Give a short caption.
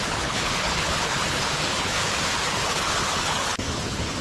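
Waterfall rushing with a steady, loud hiss of falling water.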